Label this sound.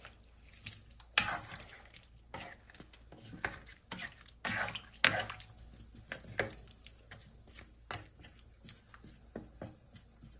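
salt grinder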